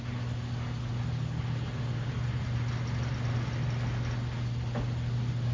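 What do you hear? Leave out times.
LiftMaster H-model 3/4 hp commercial hoist operator running, a steady motor hum as it raises a sectional overhead door.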